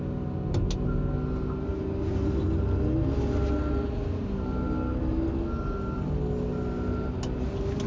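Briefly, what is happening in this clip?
Cat K-series small wheel loader's diesel engine running steadily, rising and falling in pitch as the machine is worked in hydrostatic drive.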